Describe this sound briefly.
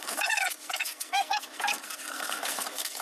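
Concrete mix being hand-packed into a wooden box mold.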